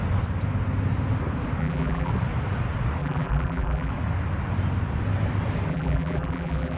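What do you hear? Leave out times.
Steady rumble of nearby road traffic, with no siren sounding.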